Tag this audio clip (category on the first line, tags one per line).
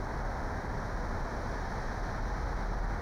Soundscapes > Nature
alice-holt-forest
meadow
phenological-recording
natural-soundscape
nature
raspberry-pi
soundscape
field-recording